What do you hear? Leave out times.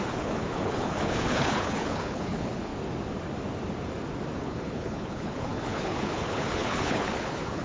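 Ocean surf.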